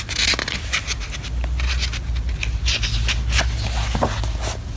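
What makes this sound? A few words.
book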